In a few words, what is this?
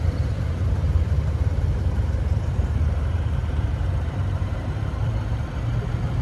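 motorcade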